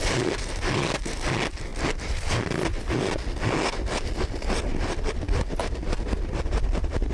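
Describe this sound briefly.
A mouthful of soft freezer frost being bitten and chewed.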